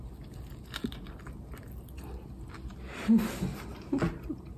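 A person biting into and chewing a soft roast beef and quinoa roll, with small wet mouth clicks and one brief, louder mouth sound about three seconds in.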